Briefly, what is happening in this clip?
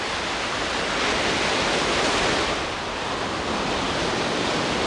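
Sea surf.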